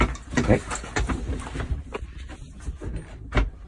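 Metal tools and a saildrive gear-shaft assembly being handled in a bench vise: scattered clicks and knocks, with one sharper knock near the end.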